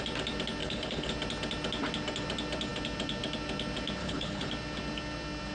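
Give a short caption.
Small walking-beam Stirling hot air engine running fast, its beam linkages and belt-driven DC generator making a rapid mechanical ticking clatter.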